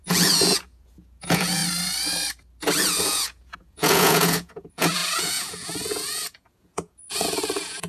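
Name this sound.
cordless driver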